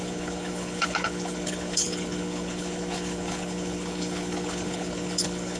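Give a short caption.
Plastic bottles being handled.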